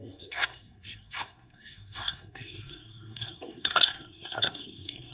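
Terracotta bird water bowl handled and rubbed out by hand, giving scattered light knocks and scrapes of clay.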